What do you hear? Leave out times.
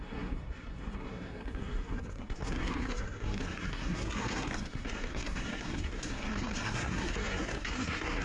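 Mountain bike descending a dirt trail at speed: wind buffets the microphone with a heavy rumble, over the rush of knobby Maxxis Assegai tyres on dirt and thumps from bumps.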